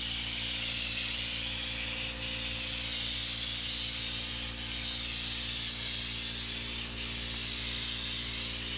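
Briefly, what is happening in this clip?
Paint spray gun hissing steadily as bottom paint is sprayed onto a boat hull, over a steady low hum.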